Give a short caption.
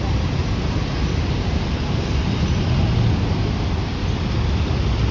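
Steady heavy road traffic.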